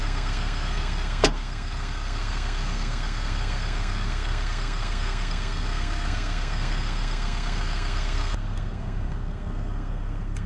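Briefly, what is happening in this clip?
Steady engine-like idling hum, with scattered light clicks and knocks as the camper's cover fastenings are handled.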